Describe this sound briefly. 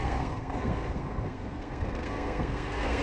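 Yamaha TDR 125's two-stroke single-cylinder engine revving up and down over and over as the motorcycle is ridden over slippery ground. A steady low wind rumble sits on the microphone underneath.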